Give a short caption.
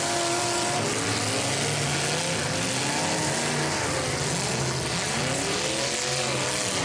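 Several demolition derby cars' engines revving hard together, pitch climbing and falling again and again over a continuous loud din.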